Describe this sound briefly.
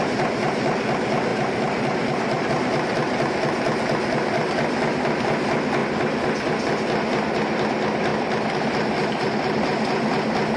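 High-speed stamping press running a progressive die that punches washing-machine motor laminations, a fast, even clatter of press strokes.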